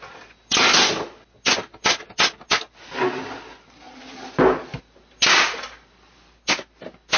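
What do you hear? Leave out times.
Brad nailer firing nails into plywood panels as a box is assembled: about twenty sharp shots at uneven intervals, several in quick pairs. After them come fainter knocks over a low steady hum.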